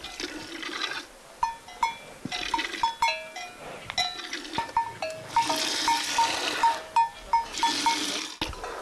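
A cow being milked by hand into a plastic bucket: squirts of milk hitting the bucket in a steady rhythm, about two a second, over a constant hiss.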